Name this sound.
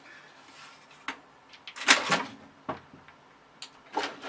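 cat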